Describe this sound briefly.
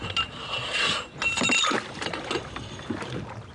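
Irregular knocks and metallic clinks of gear being handled aboard a small river fishing boat.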